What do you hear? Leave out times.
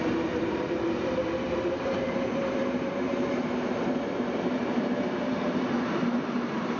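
Class 203 diesel locomotive running as it draws slowly past, its engine note sliding gradually in pitch.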